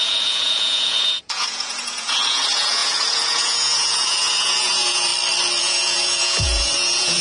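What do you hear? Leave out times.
Angle grinder with an abrasive cut-off disc cutting into the steel shell of an air-conditioning compressor: a steady high whine over a grinding hiss.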